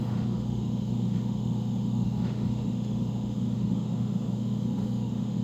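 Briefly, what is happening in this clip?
Steady low hum from a fan or appliance, with a few faint scattered clicks and taps from pet rats eating berries and moving about in a wire cage.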